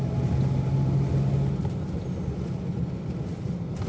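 A 1999 NovaBus RTS transit bus's Cummins ISC inline-six diesel running under way, heard from inside the bus. A steady low engine note drops away about two seconds in, and the sound gets slightly quieter after that.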